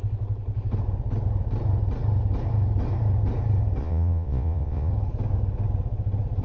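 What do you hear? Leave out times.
Yamaha FZ25's single-cylinder engine idling steadily as it warms up, with a couple of light knocks along the way.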